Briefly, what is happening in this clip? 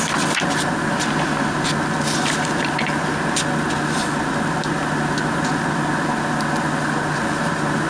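Envelope paper handled by hand.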